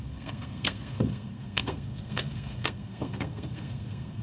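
Trading cards being flipped through by hand: a run of short, sharp card flicks and snaps, about nine of them, at an uneven pace.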